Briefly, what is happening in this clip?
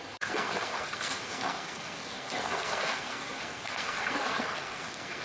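Stream water flowing and rippling.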